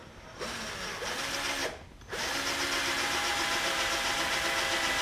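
Cordless drill drilling a rivet hole through an aluminium wing rib and its upright. There is a short burst of the motor speeding up about half a second in, then from about halfway a steady run as the bit cuts through the metal.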